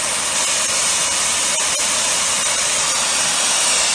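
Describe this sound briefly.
Wood-fired rocket-stove steam boiler running, with a steady, loud hiss of escaping steam.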